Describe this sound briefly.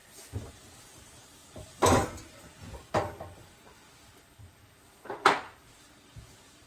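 Kitchenware being handled and set down.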